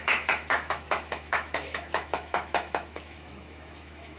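Hands clapping in a quick, even rhythm, about five claps a second, growing weaker and stopping about three seconds in.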